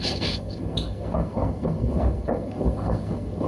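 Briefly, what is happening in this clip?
Miele WKR570WPS front-loading washing machine tumbling a load of dark clothes in soapy water: sloshing and irregular soft thuds of wet laundry falling as the drum turns, over a low rumble.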